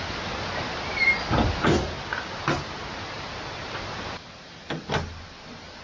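Several sharp knocks and clunks of objects being handled, the loudest about one and a half seconds in and two more near the end, over a steady hiss.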